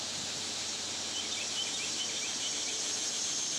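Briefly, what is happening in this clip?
Outdoor river ambience.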